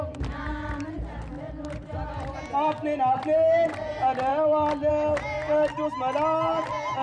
Kebena, Addis Ababa, Éthiopie - Timkat celebration
D'habitude, c'est un simple terrain de football sans herbe mais ce lundi matin beaucoup de monde aux vêtements colorés s'est réuni. Les orthodoxes célèbrent Timkat (Epiphanie) depuis la nuit dernière par des prières et des chants. Ce lundi matin, c'est la fin de la cérémonie, des petits groupes se réunissent et chantent. Le premier, de jeunes hommes et femmes jouent successivement du tambour entourés par d'autres femmes et hommes qui chantent a cappella et frappent dans leurs mains. A la fin du son, on entend un autre groupe. Ce sont majoritairement des femmes réunies autour d'un homme qui chante au micro.
Au même moment, à quelques rues plus au Nord, plus de 10.000 personnes (sans doute) sont réunis sur un terrain de foot bien plus grand pour célébrer également Timkat.
Addis Ababa, Ethiopia, 19 January 2015